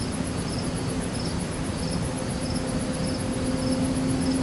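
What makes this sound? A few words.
cricket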